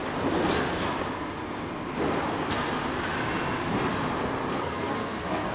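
Automatic carton-filling packing line running, its gear motors and chain and roller conveyors giving a steady mechanical noise, with a few sharper knocks.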